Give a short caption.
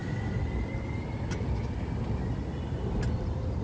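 Wind buffeting the microphone as a steady low rumble.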